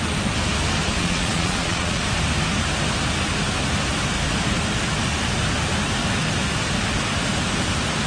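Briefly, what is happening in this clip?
Water cascading down a wall fountain: a steady, unbroken rushing.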